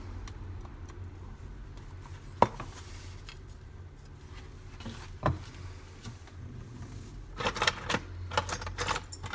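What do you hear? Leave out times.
Metal tools and parts being handled on a workbench: scattered clicks, clinks and knocks.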